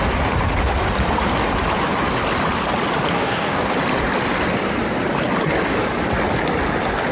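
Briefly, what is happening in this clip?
Shallow spring creek running steadily over rocks and gravel.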